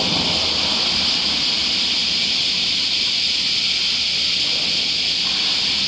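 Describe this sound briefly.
Steady outdoor street ambience.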